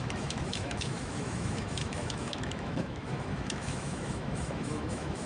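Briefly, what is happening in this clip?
A series of short, sharp hisses over a steady background rumble.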